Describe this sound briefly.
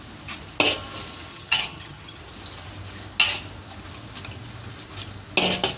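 Metal spatula scraping and knocking against a wok while stir-frying noodles, in irregular flurries of sharp clanks that each ring briefly, with a light sizzle underneath.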